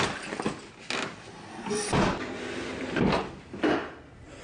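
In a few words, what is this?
car door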